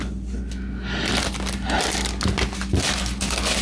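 Small plastic bags of diamond-painting drills crinkling as they are handled, starting about a second in as a quick, irregular run of crinkles.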